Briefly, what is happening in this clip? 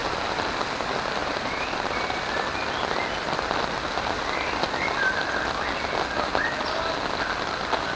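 Heavy rain falling steadily, with frogs giving short chirping calls throughout.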